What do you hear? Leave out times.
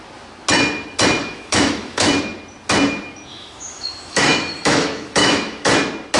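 Hammer blows on metal parts of a John Deere 430 lawn tractor.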